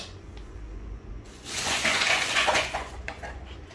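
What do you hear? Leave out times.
Handling noise of small objects being rummaged through.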